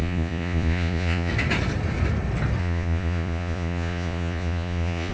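Freight cars (a tank car and a covered hopper) rolling past on the adjacent track: a steady low rumble of steel wheels on rail, with a few brief faint squeaks.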